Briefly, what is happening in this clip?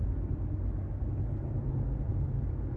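Steady low road and engine rumble inside the cabin of a moving car.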